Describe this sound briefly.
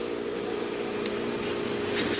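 A flip phone being handled.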